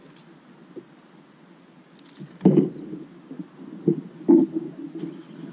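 Small birds' wings fluttering close to the microphone at a seed feeder: low rumbling with three loud thumps in the middle, and a couple of faint, short high chirps.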